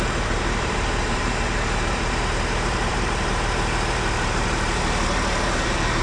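Truck-mounted crane's diesel engine running steadily, powering the crane as it hoists a precast concrete wall panel.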